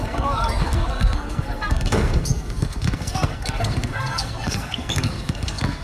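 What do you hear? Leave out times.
Basketball bouncing and short sharp knocks on a hard court, amid the scattered voices of players and onlookers calling out.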